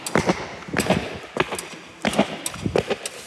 Soundscapes > Urban
Teufelsberg footsteps
walking around one of the Teufelsberg domes. Great space for reverberation